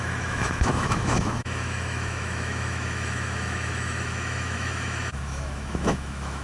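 Motorboat running at speed: a steady low engine drone under rushing wake and wind noise. Sharp knocks come about half a second in, half a second later, and again near the end.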